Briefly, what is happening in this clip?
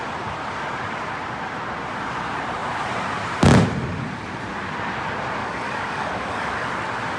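Aerial fireworks going off.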